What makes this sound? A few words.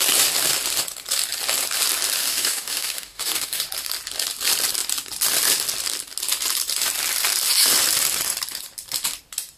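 plastic bag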